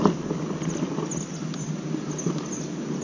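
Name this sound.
wind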